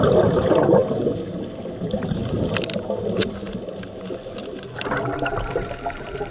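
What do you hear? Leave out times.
Underwater scuba breathing heard from the diver's camera.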